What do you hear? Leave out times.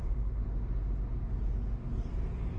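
Steady low rumble of a car being driven through city traffic, engine and tyre noise.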